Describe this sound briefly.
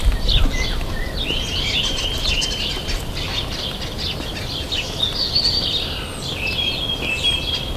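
Small songbirds singing and calling: bursts of quick repeated chirps and short trills come and go, over a low background rumble.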